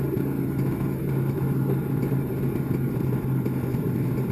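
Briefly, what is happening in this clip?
Harley-Davidson motorcycle's V-twin engine running at highway speed under heavy wind and road noise.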